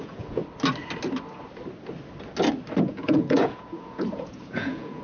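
Irregular knocks and clatter, in a short cluster about half a second in and a busier one around two and a half seconds in, over a faint steady whine.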